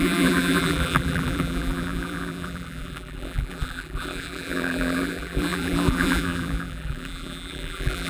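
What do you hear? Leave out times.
Motocross bike engine heard from on board, revving hard and easing off again and again as the rider accelerates, shifts and brakes around the track.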